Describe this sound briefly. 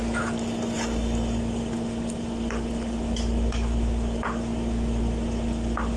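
Wooden spatula stirring and scraping a thick, saucy chicken mixture in a non-stick frying pan, with scattered light taps and clicks against the pan over a steady low hum.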